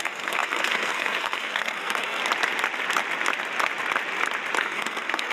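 Large stadium crowd applauding, with sharp claps from people close by standing out over a dense wash of clapping.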